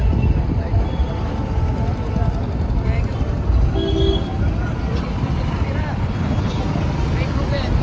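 Car driving slowly through busy street traffic: a steady low engine and road rumble, with a brief short tone about four seconds in.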